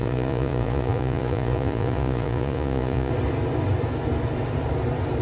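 Steady low rumble and hiss of gas stove burners running under the stone pots of rice, with a couple of faint ticks.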